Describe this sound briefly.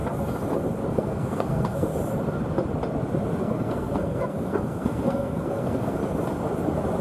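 Queensland Rail 2000 class rail motor running through tight curves, with a thin steady wheel squeal over the running noise of the wheels on the rails.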